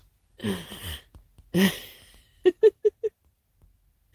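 A woman's soft wordless vocal sounds, then a short laugh of four quick pulses about two and a half seconds in.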